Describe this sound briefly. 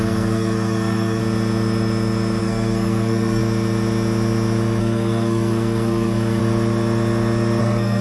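Light aircraft's engine and propeller running at a steady cruise setting, heard from inside the cockpit, with an even pitch and no change in power.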